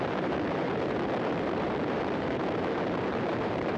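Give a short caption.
Mooney M20C single-engine light aircraft in cruise flight at about 175 mph: a loud, unchanging rush of airflow and engine noise, with wind buffeting the camera's microphone.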